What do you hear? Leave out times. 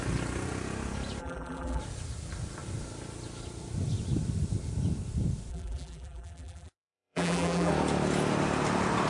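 Motorbike-drawn tuk-tuk running along a dirt road.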